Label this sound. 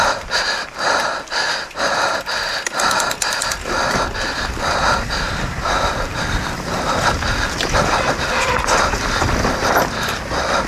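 breathing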